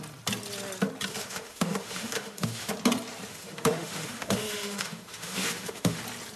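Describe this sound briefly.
A kitchen sink sprayer hisses over a sinkful of live crawfish while a hand stirs them. Their shells clatter and click against each other and the stainless steel sink.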